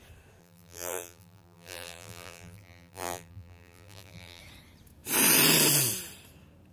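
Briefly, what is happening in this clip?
A person sneezing close to the microphone: a few short sharp breaths.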